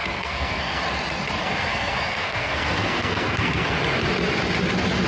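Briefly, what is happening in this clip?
OO gauge model InterCity 125 train running past on layout track, its motor humming and wheels clicking over rail joints. It grows louder as it nears.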